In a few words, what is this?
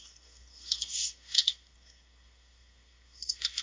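keyboard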